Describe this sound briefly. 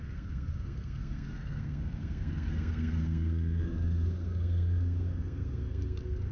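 Road traffic on the street alongside.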